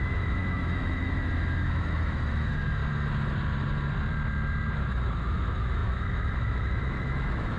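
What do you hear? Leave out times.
Motorcycle engine running under way, with a steady rush of noise over it.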